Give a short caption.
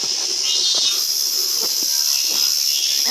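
A steady, loud high-pitched chorus of summer insects fills the forest.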